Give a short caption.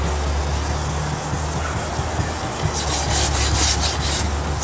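Hand-sanding the black paint on a 1957 Chevrolet's body panel with a sanding pad.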